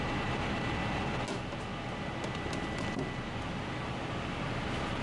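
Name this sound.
room tone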